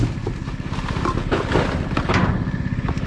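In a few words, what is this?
vehicle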